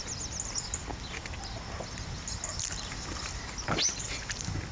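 Open-air background hiss with a few faint high chirps in the first second, then a short sharp sound about four seconds in as a child drops from steel playground slide rails onto grass.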